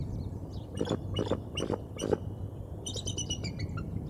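Geese honking four times about half a second apart, then a bald eagle's quick, high chittering call near the end. Faint songbirds chirp in the background.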